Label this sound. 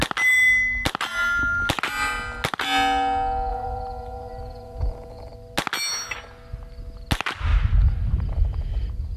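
gunshots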